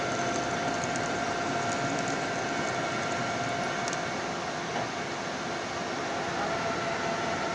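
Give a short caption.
CNC lathe running while it cuts a double-start thread into a metal shaft under flowing coolant.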